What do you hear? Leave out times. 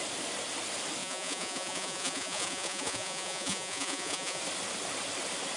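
Running water rushing steadily over rocks, an even noise without a break.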